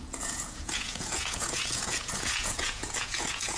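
Wire whisk stirring dry powder in a stainless steel mixing bowl, scraping and clinking against the metal in repeated strokes about two a second.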